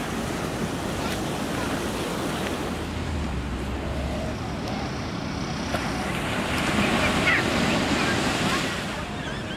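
Small waves breaking and washing up on a sandy beach, with wind on the microphone; the wash swells louder for a couple of seconds near the end.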